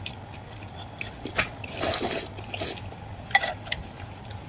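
Close-miked wet eating sounds: mouths chewing and slurping soft, saucy braised meat, with irregular short smacks and clicks and a longer slurp about two seconds in.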